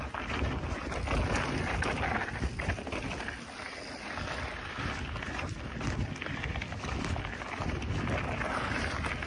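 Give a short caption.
Mountain bike ridden fast down a dirt singletrack: wind buffeting the microphone over the rumble of tyres on dirt, with rattles and knocks from the bike over bumps.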